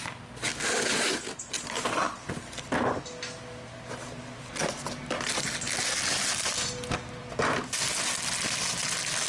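A new cabin air filter is slid out of its cardboard box and handled in its plastic wrapping, making dense crinkling and rustling. A few scrapes and knocks come first, as a filter is set down on concrete.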